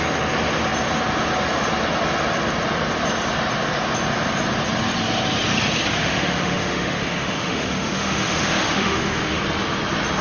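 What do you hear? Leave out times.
Scania R580's V8 diesel engine running as the tractor unit slowly hauls a heavy, roughly 60-tonne bulldozer on a lowboy trailer, mixed with passing road traffic and motorbikes.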